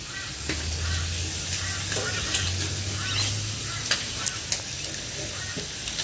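Bacon sizzling on a barbecue, a steady frying hiss with a few sharp clicks. A few faint short pitched calls sound in the background.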